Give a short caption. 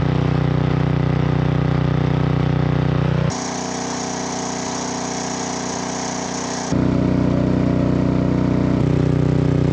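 Small four-stroke engine, running on a substitute oil instead of engine oil, runs steadily through several cut-together stretches.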